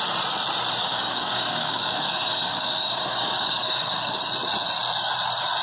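Bosch angle grinder running steadily with no load, its speed turned down by an external voltage reducer.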